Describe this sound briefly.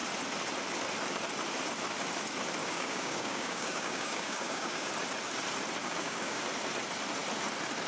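Hail mixed with rain pelting a sheet roof and a street, a dense steady hiss.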